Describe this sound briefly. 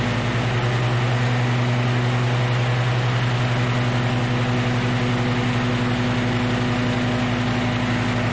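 Toro Wheel Horse 210-5 lawn tractor engine surging at high idle with no load, its speed hunting up and down.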